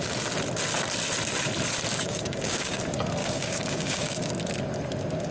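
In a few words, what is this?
plastic wrapper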